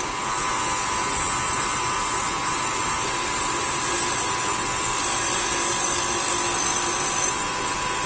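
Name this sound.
ultrasonic cleaner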